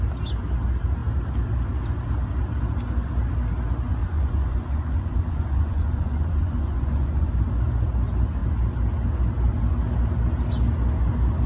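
CSX diesel freight locomotive approaching slowly, its engine a low pulsing rumble that grows steadily louder.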